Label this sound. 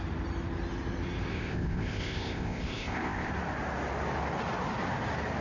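road traffic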